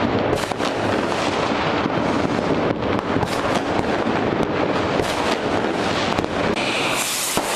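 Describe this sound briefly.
Many fireworks going off at once: rockets and firecrackers in a dense, continuous crackle of bangs and pops.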